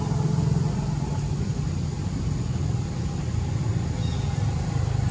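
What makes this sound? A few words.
motor vehicle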